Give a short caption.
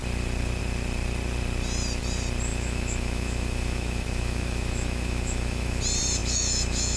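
Varied tit giving short, high, nasal calls.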